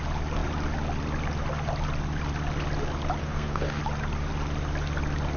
Big Creek, Indian Camp Creek Park, Moscow Mills, Missouri, USA - Big Creek September
Big Creek in September